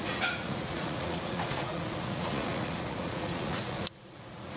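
Food sizzling in sauté pans over the high flames of a commercial gas range, a steady frying hiss. It drops off suddenly about four seconds in and then builds back up.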